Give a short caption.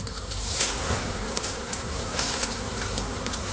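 A honeybee swarm buzzing steadily and densely while its cluster is pulled down from a branch and disturbed.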